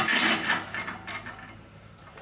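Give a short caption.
Metal hand tools and bolts clanking and scraping against a car's front suspension in several irregular bursts.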